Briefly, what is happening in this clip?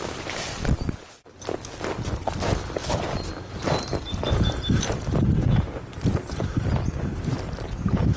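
Footsteps of someone walking through long grass and over turf, an uneven run of soft crunching steps with some brushing of the stems.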